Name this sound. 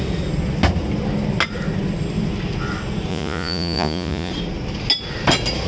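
metal utensils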